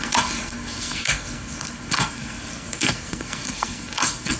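Slime being squeezed and kneaded by hand, giving sharp popping clicks from trapped air, the loudest about once a second with fainter ones between.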